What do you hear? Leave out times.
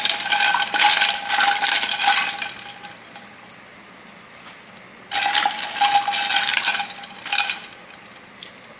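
Ice cubes clinking and rattling in a small stainless steel saucepan of water as the pan is swirled, in three bursts, with a ringing note under the clinks. The boiled eggs are being chilled in ice water to stop their cooking.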